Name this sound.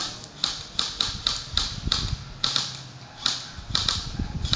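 clicks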